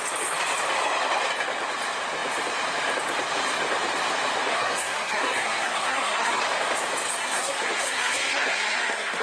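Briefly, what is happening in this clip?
Taiwan Railways E1000-series push-pull Tze-Chiang express passing, its passenger cars rolling by with wheels clacking over the rail joints.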